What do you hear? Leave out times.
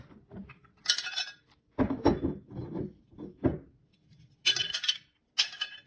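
Handling noise: metal mounting brackets clinking and scraping against each other, a plastic bag rustling, and hands rubbing and knocking on a fiber-optic pedestal housing.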